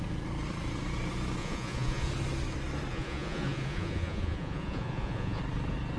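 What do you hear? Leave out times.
Motorcycle engine running as the bike is ridden, heard from on board.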